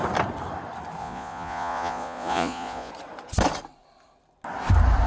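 Roadside traffic noise with a few clicks of a car door being opened, then a door slams shut about three and a half seconds in and the outside noise drops away to a muffled quiet inside the car. A low rumble starts suddenly near the end.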